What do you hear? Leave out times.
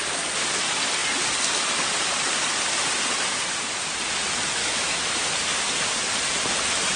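A small waterfall's falling water makes a steady rushing hiss that grows slightly louder.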